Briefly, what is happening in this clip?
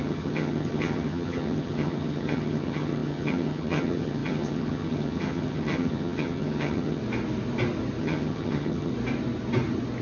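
Late-1970s Maytag A806 washing machine running.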